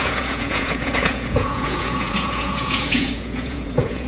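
Kitchen tap running into a sink with a steady hiss that stops about three seconds in, with a couple of light knocks.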